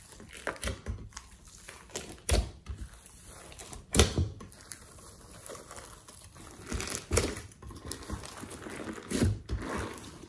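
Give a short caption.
Hands kneading and folding glossy slime mixed with sequins and glitter, making irregular sticky crinkling and crackling clicks.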